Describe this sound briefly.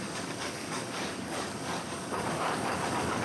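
A heat tool blowing steadily over freshly poured epoxy resin to set it.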